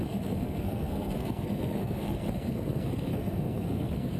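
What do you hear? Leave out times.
Vintage British race car's engine under hard acceleration, recorded onboard in the open cockpit with dense noise under the engine note.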